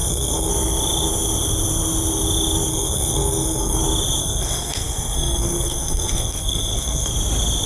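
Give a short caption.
A steady chorus of insects calling without a break at several high pitches, over a low rumble.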